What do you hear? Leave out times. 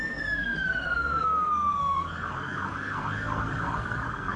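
UK fire engine sirens.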